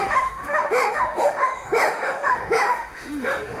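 Several kennelled shelter dogs barking at once, short calls overlapping one another without a break.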